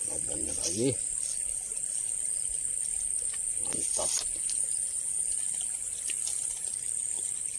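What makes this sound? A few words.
insects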